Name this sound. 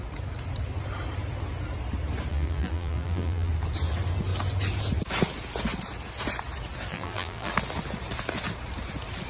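footsteps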